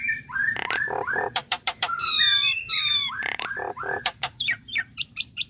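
Common myna singing: a run of short whistled notes that drop in pitch, mixed with harsher squawks, then a quick series of sharp clicks and short notes near the end.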